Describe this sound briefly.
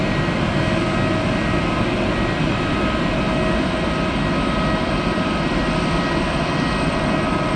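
Boeing 767-300ER's General Electric CF6 turbofans running as the airliner taxis past, a steady engine noise with high whining tones.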